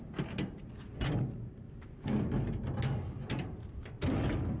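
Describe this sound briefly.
Steel shipping container rear door being unlatched by hand: a series of sharp metal clanks and rattles as the handle retainers and locking bars are swung free, several of them ringing.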